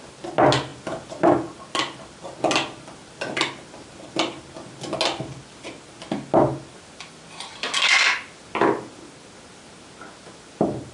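Metal lid of a glass canning jar being pried up with a hand opener: a string of sharp metallic clicks about once or twice a second as the tool works around the rim. About eight seconds in comes a longer, louder scraping rasp. Two lighter clinks follow.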